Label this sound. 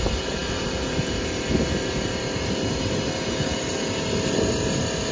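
machinery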